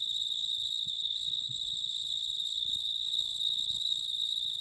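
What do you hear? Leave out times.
An insect calling at night: one loud, unbroken high-pitched trill that holds a steady pitch.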